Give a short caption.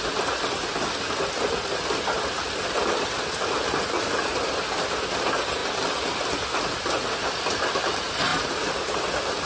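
Steady rain: a dense, even patter of many small drops falling without a break.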